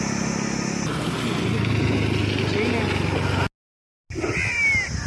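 Outdoor field ambience: a steady high insect drone with a few faint chirps, broken by a half-second cut to silence about three and a half seconds in.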